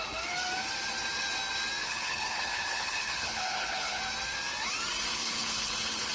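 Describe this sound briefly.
Power drill with a spade bit boring through the wall of a plastic bin.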